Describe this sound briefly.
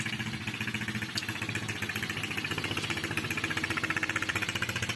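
Small ATV (quad bike) engine idling steadily with a fast, even pulse.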